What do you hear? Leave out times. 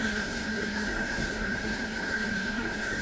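Kitchen faucet running steadily into a plastic jar of soapy water, which overflows into a stainless steel sink as the suds are flushed out, with a steady high tone along with the water.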